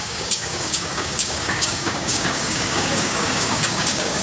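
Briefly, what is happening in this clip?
Steam train passing close along a platform: a steam locomotive running tender-first.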